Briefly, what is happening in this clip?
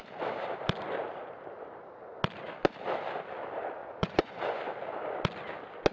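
A 16-shot consumer firework cake (a 200-gram repeater) firing. A steady hiss starts it.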